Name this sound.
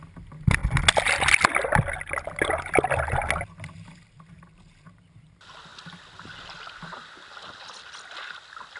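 water splashing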